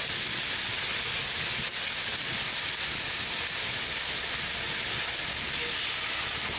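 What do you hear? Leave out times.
Chopped lemongrass, shallots, galangal and herbs sizzling steadily in hot oil in a wok.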